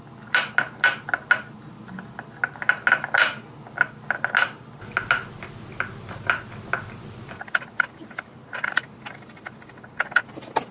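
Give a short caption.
Miniature wire whisk clicking and ticking against a tiny ceramic bowl while egg yolk is whisked with melted butter.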